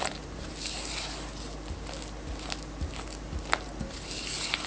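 Silicone spatula creaming softened butter and powdered sugar against the sides of a glass bowl: faint soft swishes of the smeared butter, with a few light clicks of the spatula on the glass.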